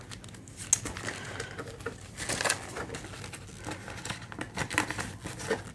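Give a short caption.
Australian polymer banknotes and a clear plastic binder pocket crinkling and rustling as they are handled, with irregular short crackles throughout.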